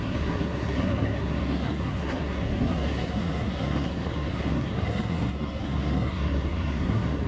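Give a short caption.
Diesel engines of a Caterpillar crawler bulldozer and a Hyundai crawler excavator running under load as they push and dig earth.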